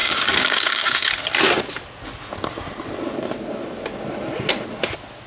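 Clear plastic shrink-wrap being pulled off a cardboard phone box, crinkling and crackling for about two and a half seconds. Quieter rubbing of the box in the hands follows, with one light tap about four and a half seconds in.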